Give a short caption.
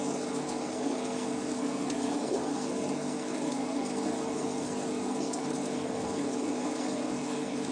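Aquarium pump running with a steady hum and a constant sound of moving water, with a few faint ticks.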